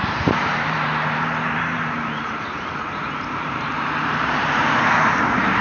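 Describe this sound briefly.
Chorus of periodical cicadas.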